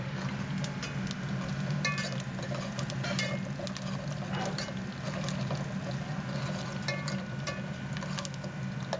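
Steel ladle scraping and clinking against an aluminium pot as onions and spices are stirred in hot oil, in irregular clicks and scrapes over a steady low hum.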